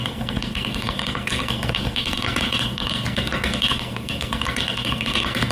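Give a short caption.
Continuous typing on a Primus75 mechanical keyboard with lubed Holy Boba tactile franken switches, an aluminium plate with gaskets and GMK ABS keycaps.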